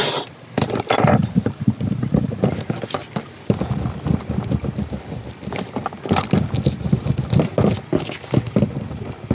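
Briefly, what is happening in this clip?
Leather pieces handled and pressed down by hand: rustling, soft scrapes and clicks.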